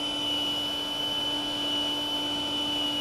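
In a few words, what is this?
ducted fan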